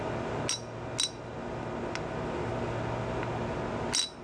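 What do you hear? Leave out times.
Sharp metal clinks from the pivoting lever wings of a Chopper splitting axe head as they are moved by hand.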